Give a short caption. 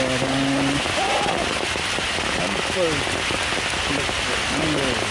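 Steady rain falling on stone and foliage, an even hiss. A few short voice-like cries rise and fall over it now and then.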